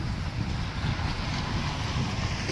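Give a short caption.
Wind buffeting the microphone in a snowfall as a low, gusty rumble, with the hiss of car tyres on a snowy road swelling and fading as traffic passes.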